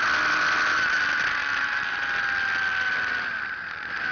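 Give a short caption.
Sports motorcycle heard from a camera on the bike, with engine and wind rush mixed together.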